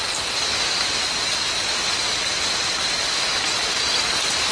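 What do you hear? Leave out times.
Steady outdoor background noise: an even hiss with a constant high-pitched whine running through it and a few faint clicks.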